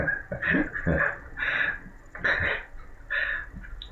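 A man laughing quietly to himself: breathy chuckles in quick bursts at first, then spaced-out puffs that thin out toward the end.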